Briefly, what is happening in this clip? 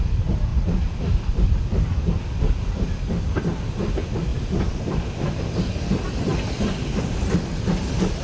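BR Standard Class 2 2-6-0 steam locomotive approaching and passing close, its exhaust chuffing in a steady rhythm that grows louder as it nears.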